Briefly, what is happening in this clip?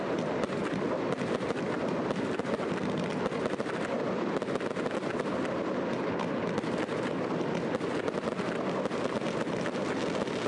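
Fireworks display in a dense, unbroken barrage: aerial shells and crackling effects go off in rapid succession with no pause between them.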